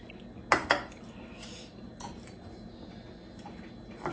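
A fork and serving spatula clinking against a plate as food is served: two quick clinks close together about a second in, a lighter one a second later, and another near the end, over a low steady background hum.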